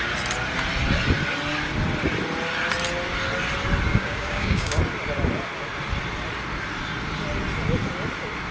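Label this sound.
jet engine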